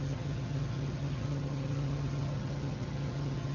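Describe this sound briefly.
Steady hiss with a low, unchanging electrical hum and nothing else: the noise floor of an old analog video recording.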